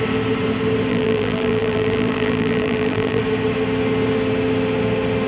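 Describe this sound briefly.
Diesel engine of a mobile crane running steadily.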